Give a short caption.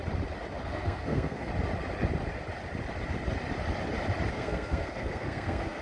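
Ocean surf breaking and washing up the beach, with wind buffeting the microphone in a heavy, uneven low rumble.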